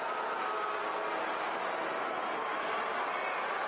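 A large theatre audience booing at a comedian on stage, a steady, unbroken roar of boos through the whole stretch.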